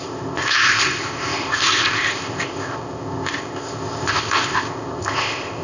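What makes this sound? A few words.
plastic handling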